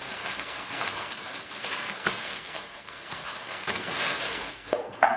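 Thin plastic bag rustling and crinkling as it is pulled off a whole raw sheep carcass, with a few sharper knocks about four and a half seconds in as the carcass is shifted on a steel table.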